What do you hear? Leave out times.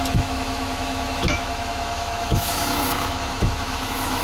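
Wood lathe running with a steady hum while a turning tool works the wood.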